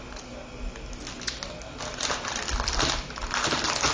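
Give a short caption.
Plastic instant-noodle packets crinkling as they are handled, in several bursts of rapid crackly clicks.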